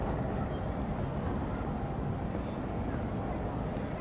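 Water rushing steadily through the canal lock: an even, low roar with no breaks.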